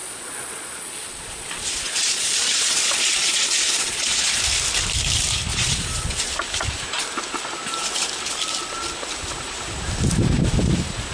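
Dry leaf litter and twigs crackling and rustling as a giant anteater walks out through the brush, starting about one and a half seconds in and lasting several seconds. A low rumble on the microphone follows near the end.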